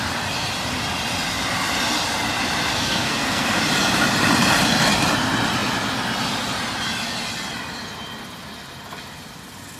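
Double-stack intermodal well cars of a freight train rolling past, steel wheels clattering on the rails. It is loudest about four seconds in as the last cars go by, then fades as the end of the train moves away.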